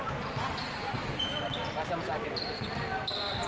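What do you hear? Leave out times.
Basketball bouncing on a gym court floor during play, with short high sneaker squeaks scattered throughout and players' voices in a large indoor gym.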